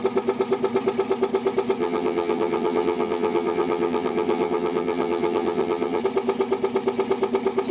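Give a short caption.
Late-1930s McCormick-Deering single-cylinder milker vacuum pump, belt-driven by a half-horsepower Wagner electric motor, running steadily with an even, rapid beat of piston strokes.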